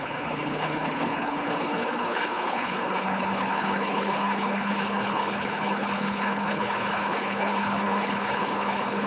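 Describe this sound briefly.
Pampered Chef Deluxe Cooking Blender running on pulse, blending heavy whipping cream into the eggnog until thick.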